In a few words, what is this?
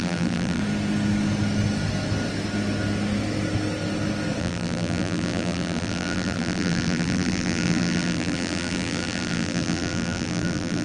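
mechanical drone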